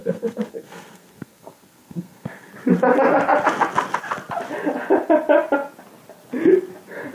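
People laughing hard in rapid, pulsing fits, loudest in a long stretch from about two and a half to five and a half seconds in, with a shorter burst near the end.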